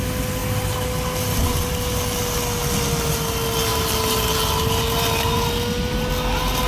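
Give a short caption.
Ambrogio L60 robotic lawnmower running on the lawn with its blade engaged: a steady motor whine whose pitch wavers and dips briefly now and then as it mows.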